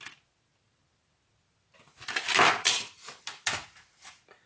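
Plastic DVD case being handled: a loud crackling clatter about two seconds in, followed by a few light plastic clicks.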